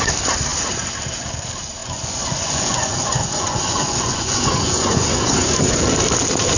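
RC crawler truck driving over dry leaves and dirt, with its tyres crunching and crackling on the leaf litter and a faint motor whine. It is quieter about one and a half seconds in and louder as the truck comes close again near the end.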